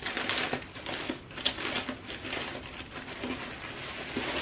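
Plastic packaging crinkling and rustling in irregular bursts as it is pulled open by hand and a folded fleece hoodie is drawn out of it.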